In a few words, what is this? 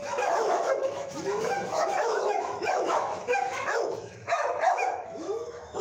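dog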